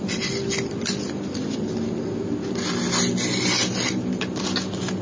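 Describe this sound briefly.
Cutter knife cutting and scraping through a dried lontar (ental) palm-leaf strip: an irregular string of short, crisp snicks and scratches with some rustling of the leaf in the hands.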